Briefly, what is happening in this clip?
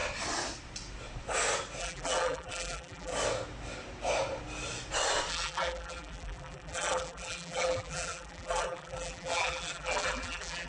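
A kettlebell lifter breathing hard through continuous 32 kg snatches.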